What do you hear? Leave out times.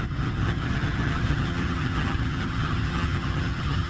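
Bajaj Pulsar 200's single-cylinder four-stroke engine, stock but fitted with an aftermarket exhaust, running hard on track. The revs drop and climb again several times through gear changes and corners.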